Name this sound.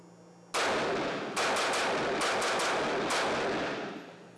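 rifle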